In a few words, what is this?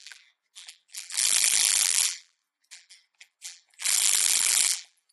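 impact wrench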